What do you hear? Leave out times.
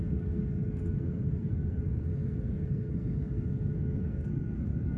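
Cabin noise of a Boeing 737-900ER on its descent to land, heard from a window seat beside its CFM56-7B engine: a steady rumble of engine and airflow with two steady whining tones riding on it, one mid-pitched and one higher.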